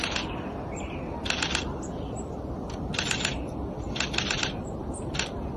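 Snow crunching in short crackly clusters about once a second, like slow footsteps on packed snow, over a low steady rumble of wind on the microphone.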